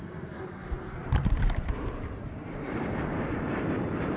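Jet noise from a Boeing 737-700's CFM56-7B turbofans as the airliner climbs out after takeoff, a broad rush that grows louder from about three seconds in. A brief burst of low thumps comes about one and a half seconds in.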